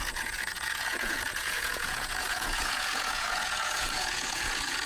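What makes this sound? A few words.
clicking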